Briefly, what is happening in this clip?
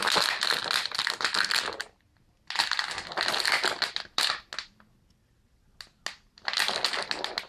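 Plastic water bottle toy crackling and crunching as a dog bites and chews it, in irregular bursts: long stretches of crunching early on.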